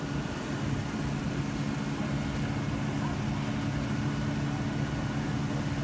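Heavy utility truck engine running steadily, a low even drone, as it powers the bucket truck's aerial boom.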